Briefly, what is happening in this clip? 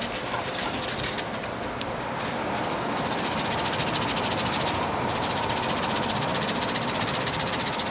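Shaker bottle of dry barbecue rub shaken over a raw brisket, the granules rattling faintly.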